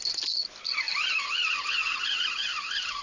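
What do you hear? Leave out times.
Spinning reel on a feeder rod being cranked.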